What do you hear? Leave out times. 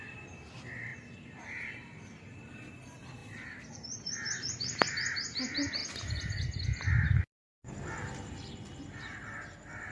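Crows cawing over and over.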